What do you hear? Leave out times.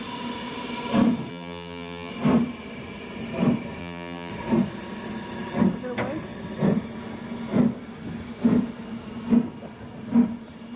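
BR Standard Class 4 4-6-0 steam locomotive No. 75029 starting away with a train. A steady, loud hiss of steam.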